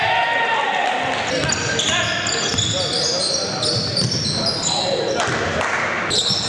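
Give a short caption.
Basketball being dribbled and bouncing on a hardwood gym floor, with players' indistinct shouts echoing in a large gymnasium.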